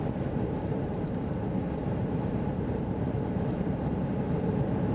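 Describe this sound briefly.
Steady engine and road noise from a vehicle driving along a highway.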